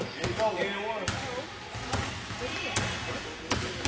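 A basketball being dribbled on a gym floor: a string of sharp, unevenly spaced bounces. Voices chatter in the hall underneath.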